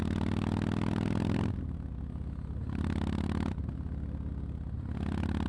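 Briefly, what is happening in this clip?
Yamaha MT-01's big air-cooled V-twin running, its exhaust note rising in three loud surges of throttle with quieter running between them.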